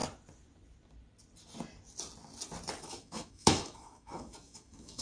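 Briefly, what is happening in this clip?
Cardboard shipping box being opened by hand: scattered clicks, taps and rustles of tape and cardboard.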